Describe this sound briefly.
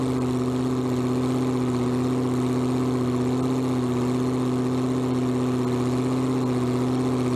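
Supercharged alcohol big-block Chevy in a front-engine dragster, idling steadily.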